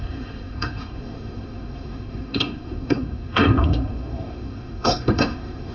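A few scattered metallic clicks and knocks from hands working on a lathe chuck and headstock. The loudest come about three seconds in, with a short ring, and just before the end.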